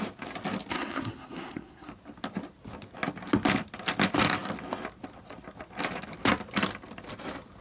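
A small keychain cutting tool scraping along the edge of a cardboard box as it slits the seal, with the attached keyring and charms jingling and a few sharp clicks.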